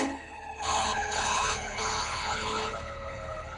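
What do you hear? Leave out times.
Fire engine siren, its wail sliding slowly down in pitch.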